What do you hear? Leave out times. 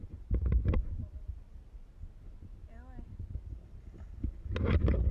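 Wind buffeting and water noise on an action camera's microphone aboard a moving personal watercraft at sea.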